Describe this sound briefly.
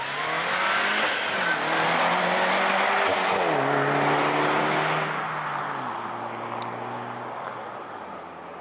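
Mitsubishi Lancer Evolution rally car's turbocharged four-cylinder engine revving hard, rising and dropping in pitch through repeated gear changes.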